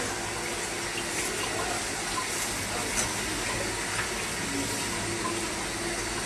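Semai vermicelli frying in ghee in a pan, a steady sizzling hiss, with a few light clicks and scrapes of a metal spatula as it is stirred.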